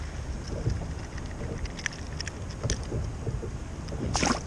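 Wind rumbling on a kayak-mounted action camera's microphone, with a few light clicks and one brief louder noise near the end.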